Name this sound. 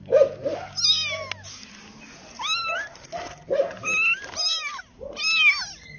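kitten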